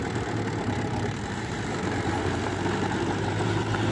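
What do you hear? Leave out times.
Small crawler bulldozer's diesel engine working under load as the blade pushes wet soil and grass, its pitch rising and falling with the throttle.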